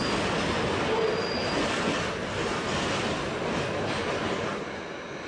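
Pullman-Standard R46 subway car running along the track, heard from inside the car: a steady loud rush and rumble of wheels and running gear, with two short high-pitched squeals near the start. The noise eases slightly near the end.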